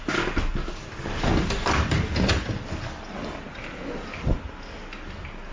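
Rustling with a quick run of soft knocks and clicks over the first half, then two single clicks near the end.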